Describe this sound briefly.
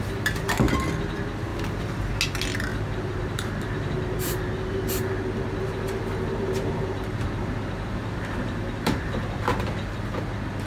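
Scattered sharp clinks and knocks of spray cans and metal lids being handled, about seven in all, over a steady low background hum.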